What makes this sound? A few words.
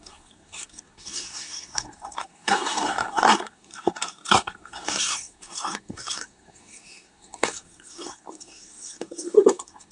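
cardboard scraps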